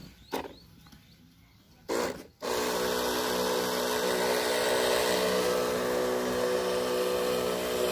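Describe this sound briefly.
Electric backpack sprayer's pump motor running with a steady hum and the hiss of the spray. It runs in three stretches.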